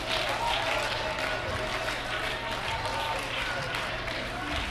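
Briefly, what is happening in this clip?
Church congregation's overlapping voices during prayer, with scattered clapping. No single voice stands out.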